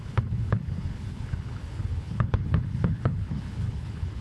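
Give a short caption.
Aerial fireworks shells bursting in an irregular, often rapid series of sharp bangs, with a continuous low rumble between them.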